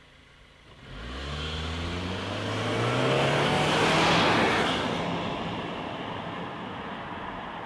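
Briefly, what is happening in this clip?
A 2016 Subaru WRX with a 2.0-litre turbocharged boxer four-cylinder accelerates hard past.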